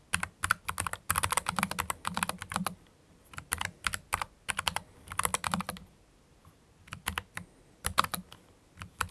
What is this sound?
Sound effects > Objects / House appliances
Typing this description on a Keychron K7 Pro mechanical keyboard, Gateron brown low-profile tactile switches. Recorded in a small room using Zoom H2n in mid/side mode. I make frequent errors and there is some breath noise as the mic is directly in front of my face.
brown, click, clicking, gateron, keyboard, keystroke, mechanical, mechanical-keyboard, switches, tactile, tap, tapping, type, typing